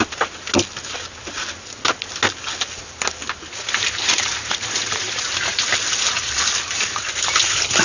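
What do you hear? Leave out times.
Hands smearing and smoothing wet plaster over a curved shaft wall, with scraping and rubbing throughout.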